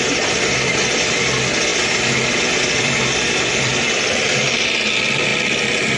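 Sewing machine running steadily, a continuous mechanical sound.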